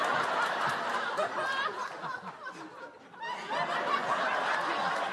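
Several people laughing at once, with overlapping chatter; the laughter dips about two and a half seconds in and then swells again.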